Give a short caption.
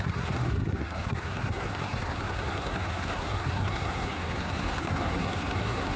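Small vintage grey Ferguson tractor's engine running steadily under load while it pulls a two-furrow mounted plough through stubble.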